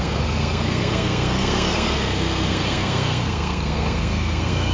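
Quad (ATV) engine running steadily at low revs, with a deep, even drone.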